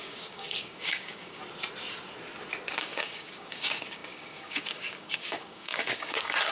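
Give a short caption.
Card and paper pages being folded, creased and handled: scattered crinkles, rustles and small taps.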